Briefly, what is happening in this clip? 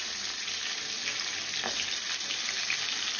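Crushed ginger, curry leaves and dried red chillies sizzling steadily in hot oil in a metal wok. A metal ladle stirs them, with scattered clicks and scrapes against the pan.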